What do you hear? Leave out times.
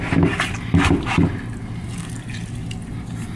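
Scattered clicks and knocks of kitchen handling.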